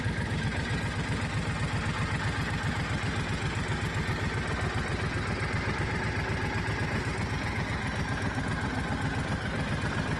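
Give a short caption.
Triumph Thunderbird LT's 1,699 cc parallel-twin engine idling steadily.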